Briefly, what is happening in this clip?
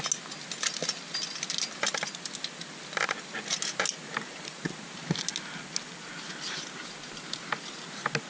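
Metal climbing gear clinking: carabiners and protection jangling on a trad rack, in scattered short clicks and brief jingles with quiet gaps between.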